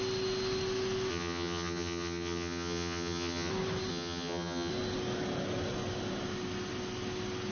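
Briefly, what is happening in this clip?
Carpet extractor running under steady suction as its cleaning wand is drawn across the carpet: a constant motor whine over a hiss of air and water being pulled up through the wand.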